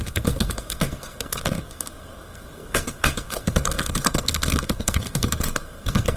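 Fast typing on a computer keyboard, a quick run of key clicks that breaks off for about a second around one and a half seconds in, then resumes.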